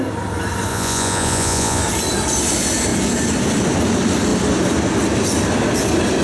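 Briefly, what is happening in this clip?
Freight train's diesel locomotive horn sounding a series of blasts.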